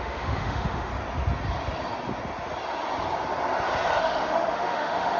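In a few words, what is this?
train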